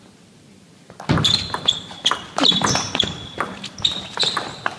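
Table tennis rally: the celluloid ball clicking sharply off bats and table in quick, irregular succession, starting about a second in after a near-silent moment.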